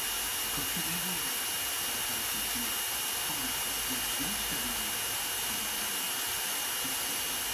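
Cordless drill running at one steady speed with a constant high whine, spinning a homemade micro gear pump submerged in a tray of water as it pumps water through the tube.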